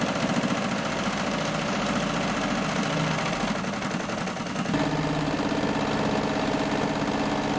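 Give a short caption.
Electric sewing machine running fast and stitching fabric: a dense, rapid needle clatter over a steady motor hum.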